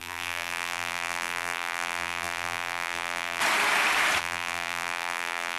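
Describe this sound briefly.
Concert-hall audience applauding after a string quartet piece.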